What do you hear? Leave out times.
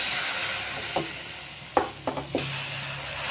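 Cha-om shoots frying in hot oil in a wok, a steady sizzle with a few sharp clicks of a metal spoon against the pan.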